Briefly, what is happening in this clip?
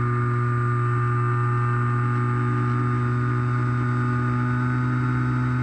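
Electric motor and propeller of a Skywalker foam FPV plane, heard close up from the camera on the airframe, droning steadily at an even pitch in flight.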